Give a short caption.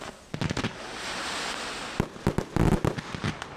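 Professional aerial fireworks going off.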